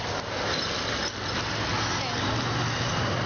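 Motorcycle engine running as it passes along the street, a steady low drone that grows a little louder in the second half.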